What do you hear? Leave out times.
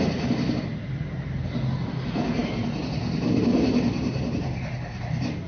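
Green colour pencil shading on drawing paper: a faint scratchy rubbing in repeated back-and-forth strokes.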